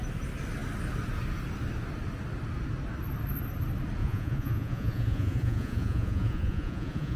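Busy street traffic: the engines of passing cars and motorbikes run continuously. A low engine rumble swells louder past the middle as a vehicle passes close.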